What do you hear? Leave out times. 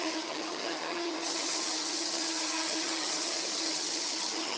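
Type 25T passenger coaches of a through train passing a station platform without stopping: wheels running on the rails with a steady humming tone.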